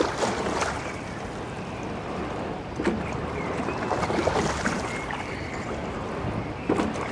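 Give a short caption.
A single sculling boat being rowed.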